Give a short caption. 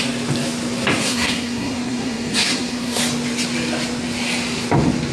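Manual sheet-metal folder being worked to bend stainless steel plate: metal knocks and short scrapes as the plate is set and the bending leaf is swung up.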